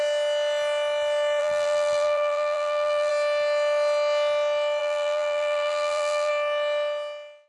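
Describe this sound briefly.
Civil defense siren sounding one long, steady tone that signals a moment of silence.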